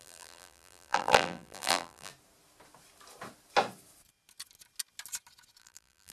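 Boards of MDF with a softwood batten being handled on a workbench top: a few knocks and scrapes as they are moved and set down, the last clear knock about three and a half seconds in, then only faint small clicks.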